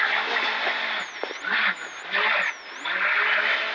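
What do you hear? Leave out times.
Volkswagen Golf Mk2 rally car's engine, heard from inside the cabin, running hard at high revs.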